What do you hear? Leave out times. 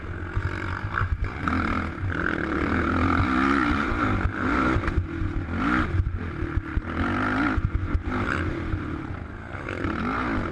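Sport ATV engine heard from on board, revving up and down again and again under the throttle, with knocks and rattles as the quad bounces over rough dirt trail.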